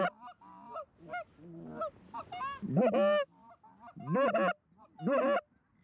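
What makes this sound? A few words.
goose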